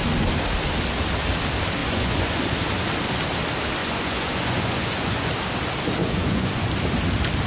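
Heavy downpour of rain: a steady, even hiss with a low rumble underneath.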